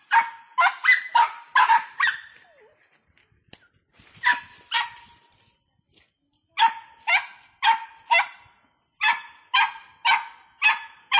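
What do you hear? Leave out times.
A dog barking over and over at the foot of a palm tree while hunting a rat.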